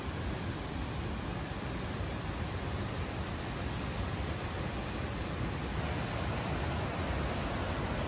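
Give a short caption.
Waterfall on the Petawawa River.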